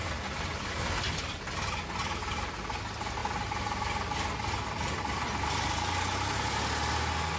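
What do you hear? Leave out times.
Sonalika DI 47 RX tractor's diesel engine running steadily under way, heard from the driver's seat.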